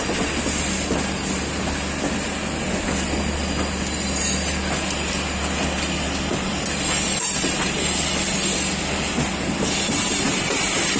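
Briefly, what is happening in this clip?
Garib Rath Express train moving along the track after pulling out of a station.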